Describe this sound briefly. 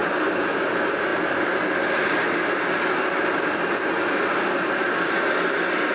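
Steady, unbroken mechanical rushing noise with no breaks or changes, the sound of machinery running at a hoverport.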